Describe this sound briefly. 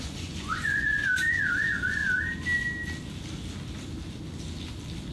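Bird-like whistling close to a microphone, in three phrases.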